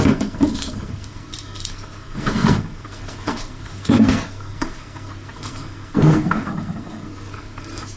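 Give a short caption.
Drip coffee maker brewing.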